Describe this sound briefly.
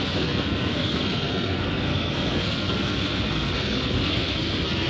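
Industrial roller furnace running: a loud, steady, even roar of machinery with no break or change.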